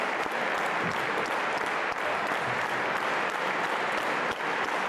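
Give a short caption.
Large audience applauding, a steady dense clapping without pause.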